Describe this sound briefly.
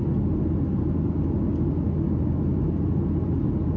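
Boeing 737-800's CFM56-7B jet engines and rushing airflow in flight, heard from inside the passenger cabin as a loud, steady low roar that does not change.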